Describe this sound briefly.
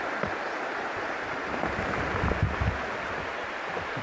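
Paddling an inflatable boat on a flowing stream: a steady rush of water with the splash of paddle strokes. A few knocks and clicks come from the paddle.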